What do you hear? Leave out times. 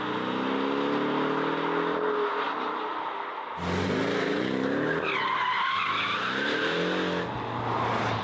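Porsche 718 Cayman's turbocharged flat-four engine revved up and down repeatedly through its sport exhaust at standstill.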